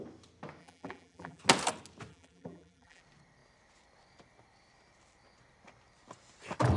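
Footsteps on a hard floor, about two to three a second, with a sharper, brighter clatter about a second in. Then a hushed stretch with a faint steady high tone, and a sudden loud thunk and bustle near the end.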